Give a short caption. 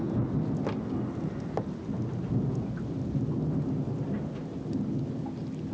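Stormy ambience of steady rain under a low, continuous thunder-like rumble, with a few faint clicks scattered through it.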